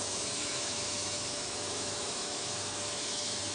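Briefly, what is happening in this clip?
JET 22-44 OSC oscillating drum sander running with a steady motor hum, with a ziricote board feeding through under the sanding drum.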